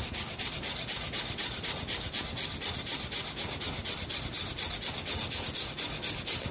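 Fresh ginger root being grated on a microplane rasp grater: quick back-and-forth strokes, about six a second, making a faint, even rasping.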